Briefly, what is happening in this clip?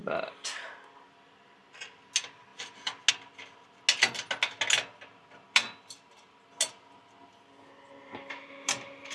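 Irregular sharp metallic clicks and clinks as metal duct clamps are handled and fitted around the flanges of an aircraft engine bleed valve, over a steady faint hum.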